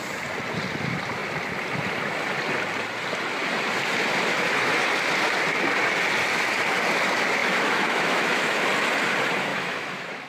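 Small waves washing and splashing against rocks and kelp at the shoreline, a steady hiss that swells in the middle and fades out near the end.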